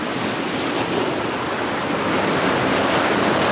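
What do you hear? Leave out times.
Ocean surf.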